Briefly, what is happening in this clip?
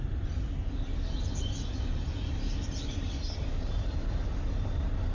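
Car interior road and engine noise, a steady low rumble.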